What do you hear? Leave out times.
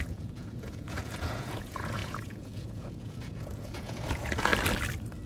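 Wet sand-cement chunks crunching and crumbling between hands, the grainy grit pouring and trickling back into a shallow tub of water.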